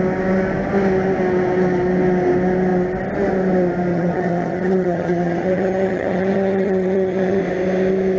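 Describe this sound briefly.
Claas Jaguar 880 forage harvester running at working speed as it cuts and blows grass silage: a loud, steady machine drone, with a tractor running alongside.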